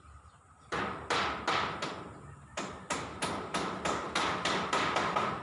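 Hammer blows on the wooden roof frame: four strikes, a short pause, then nine more at about three a second.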